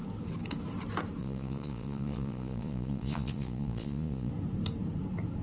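Board game cards being handled and sorted by hand: a few soft card clicks and slides over a steady low hum.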